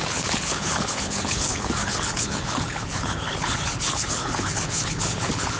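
Footsteps on a paved street, about two steps a second, with clothing or a hand rubbing against the microphone, over a steady low hum.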